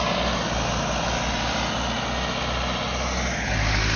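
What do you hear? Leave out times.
Mahindra 595 DI Turbo tractor's turbocharged diesel engine running steadily under load, pulling an eleven-tine tiller through deep tillage.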